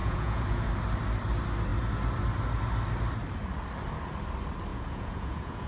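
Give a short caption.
ScotRail diesel multiple unit, two units coupled, moving past and pulling away with its diesel engines under power.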